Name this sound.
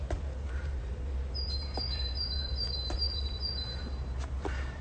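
bird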